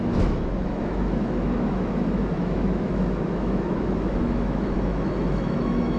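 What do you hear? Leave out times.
Madrid Metro train running with a steady rumble.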